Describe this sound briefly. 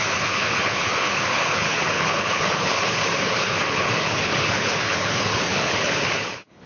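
Jet engines of a Boeing 737 airliner running at low taxi power as it rolls onto the stand.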